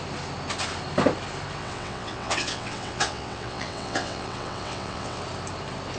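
Fork and knife clinking and scraping against a plate as food is cut, a handful of short sharp clinks over a steady low hum.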